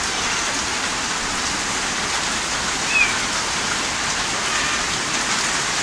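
Steady rain falling, an even hiss of rain without a break.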